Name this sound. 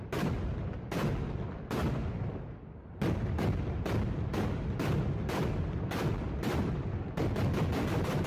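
fireworks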